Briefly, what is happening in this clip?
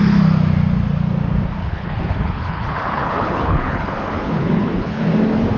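Wind rumbling on the microphone of a moving bicycle.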